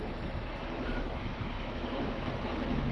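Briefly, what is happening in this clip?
Busy road traffic with wind rushing over the microphone, and the engine of a double-decker bus running alongside.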